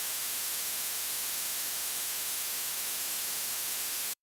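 Blue noise: steady random noise with its power rising toward the high frequencies at 3 decibels per octave, so the treble dominates. It cuts off suddenly near the end.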